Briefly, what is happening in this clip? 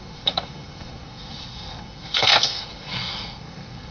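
Hard plastic toy tank (Hasbro AAT) being handled and turned over: a run of light clicks and knocks.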